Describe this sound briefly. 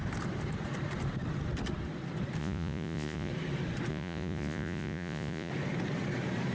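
Miniature steam railway train running along its track, heard from an open passenger car: a steady rumble of wheels on rails with scattered sharp clicks.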